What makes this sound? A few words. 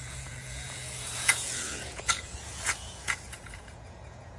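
RC helicopter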